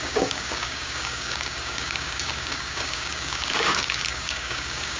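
Crinkling and crackling of a foil-lined snack wrapper being handled and torn open, with scattered sharp crackles and a denser burst about four seconds in.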